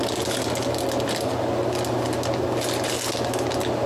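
Clear plastic bag of earphones crinkling as it is handled and its sealed end fingered: soft, irregular rustles coming a few times a second.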